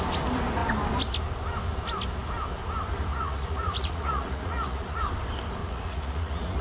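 A bird calling: a series of about ten short, identical, rising-and-falling call notes, about two and a half a second, that stop about five seconds in, with a few higher single notes from another bird. A steady low rumble runs underneath.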